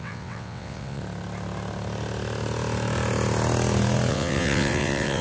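Engine of a homemade four-wheeled off-road vehicle on big tyres driving past, a steady hum that grows louder as it approaches, peaks about four seconds in, then eases off slightly as it moves away.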